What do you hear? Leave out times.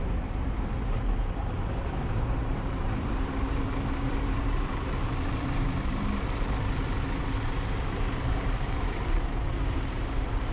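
City bus engine running at idle, a steady low hum under the general street traffic noise.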